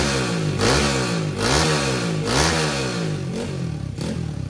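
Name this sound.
motorcycle engine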